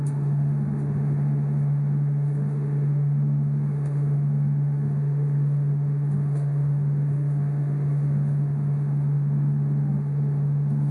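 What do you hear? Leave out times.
Undersea observation boat's engine running with a steady low drone, heard inside the hull's underwater viewing cabin; the hum holds one even pitch without change.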